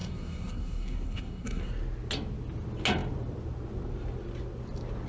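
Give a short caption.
Scattered metallic clinks and knocks from hands handling metal pipe and fittings around a water heater, over a steady low hum.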